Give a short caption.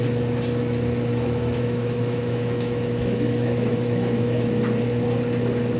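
Microwave oven running: a steady, even hum.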